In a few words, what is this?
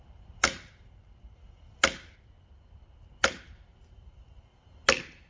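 sledgehammer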